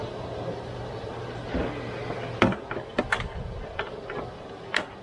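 Scattered sharp clicks and knocks of hard plastic parts being handled as a car's radiator cooling fan assembly is worked loose in the engine bay, over a steady low hum that stops about halfway through.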